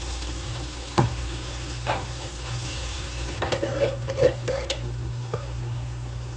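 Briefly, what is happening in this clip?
A silicone spatula stirs and scrapes chopped filling in a nonstick frying pan on an induction hob, with scattered light clicks.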